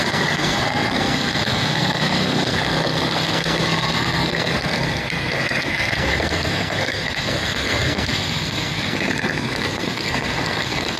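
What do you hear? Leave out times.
Homemade ride-on car driven by a cordless hand-drill motor, whirring with a slightly wavering pitch as its small plastic wheels roll over asphalt, with scattered clicks and rattles.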